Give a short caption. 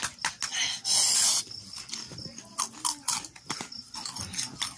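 Close-up chewing and crunching of crisp snack chips: a run of short, sharp crunches through the whole stretch.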